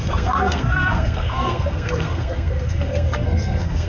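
Scattered shouts and calls from players and onlookers at a junior rugby league match, strongest in the first two seconds and thinner after, over a low steady rumble.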